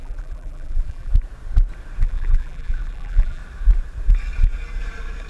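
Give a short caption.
Low, irregular thumping and rumble on a body-worn action camera's microphone as its wearer moves about a fishing boat's deck, with a few sharp knocks from handling.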